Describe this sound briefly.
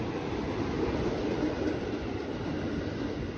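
KAI Commuter 205-series electric multiple-unit train running along the platform track.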